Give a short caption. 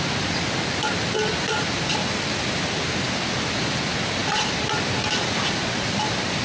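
Steady rushing of a nearby stream.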